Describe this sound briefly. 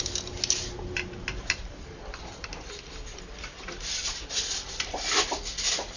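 Small metal tools (a screwdriver and a thin probe) clicking and tapping irregularly against the metal parts of a partly disassembled Canon EOS 60D camera body.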